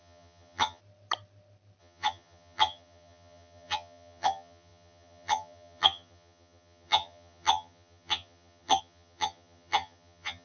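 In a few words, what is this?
clicks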